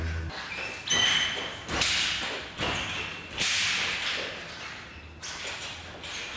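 A series of sharp whip-like cracks and swishes, about five in all, from a kung fu fan being snapped open and shut and swung hard, with a curved broadsword swung near the end.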